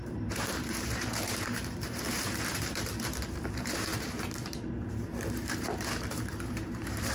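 Tissue paper rustling and crinkling as it is unfolded and pulled back inside a cardboard shoe box, with a brief squeak about five and a half seconds in.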